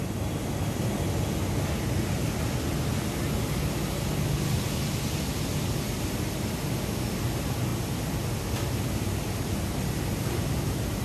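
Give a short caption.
Steady machinery noise of a yarn-dyeing factory floor: a constant hiss with a low hum underneath, unchanging throughout.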